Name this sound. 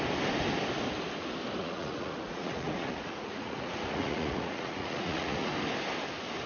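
ocean waves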